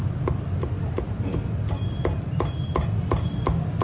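Steel cleaver chopping crispy-skinned roast pork on a thick round wooden chopping block, in quick even strokes about three a second, over a steady low hum.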